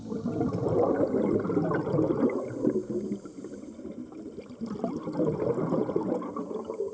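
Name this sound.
scuba bubbles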